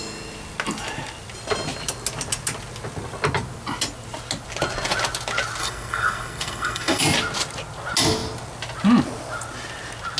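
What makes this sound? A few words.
torque wrench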